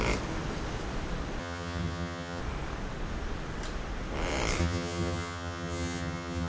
Lithuania, soundscape at the bunkers of lithuanian reistance partisans
there was huge lithuanian partisans resistance against soviets in 1944-1945. people built underground bunkers to hide from and to fight with occupants. windy day at the remains of such bunker
Panevėžio rajono savivaldybė, Panevėžio apskritis, Lietuva, March 2020